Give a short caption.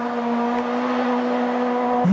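Renault Clio S1600 rally car's naturally aspirated 1.6-litre four-cylinder engine at full stage pace: revs rise and drop sharply again and again through gear changes and corners.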